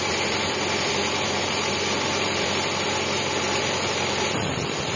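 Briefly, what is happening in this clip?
Large sawmill band saw running steadily while its blade rips lengthwise through a teak log, a loud continuous machine noise.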